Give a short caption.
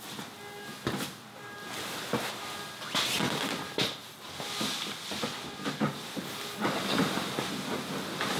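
Insulated fabric of a Clam Jason Mitchell Elite hub-style pop-up ice shelter rustling and flapping as it is pulled up and spread, with irregular knocks and clicks as its roof poles are raised and lock into place.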